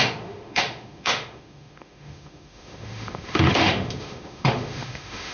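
Switches on a Dimplex Lee Silver electric fire clicked three times in quick succession as the heater's fan hum dies away, switching it off. About three and a half seconds in comes a louder knock as the hinged front cover panel over the controls is shut, followed by another click.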